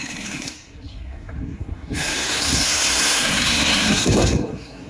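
Compressed air hissing from a shop air hose, a steady loud hiss starting about two seconds in and lasting about two and a half seconds, with a few low knocks near its end.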